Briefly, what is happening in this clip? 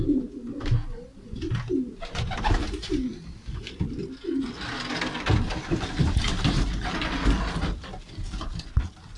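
Young racing pigeons cooing in the loft.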